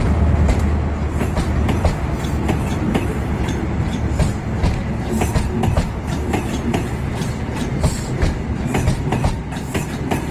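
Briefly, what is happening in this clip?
Diesel HST (InterCity 125) passing close by.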